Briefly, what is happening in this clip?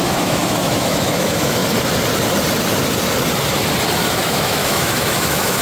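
Steady rushing noise with no distinct events.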